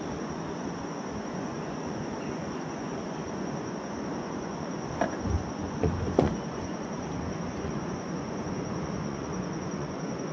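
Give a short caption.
Insects droning with one steady high-pitched tone, over a low hiss. A scattering of sharp clicks and knocks.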